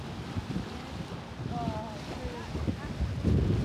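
Water rushing along the bow of a boat under way, with wind buffeting the microphone and a louder gust of water and wind near the end. A few short, high gliding squeaks come about halfway through.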